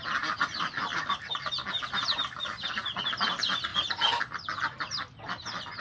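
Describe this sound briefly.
A flock of domestic ducks quacking, with chickens clucking among them.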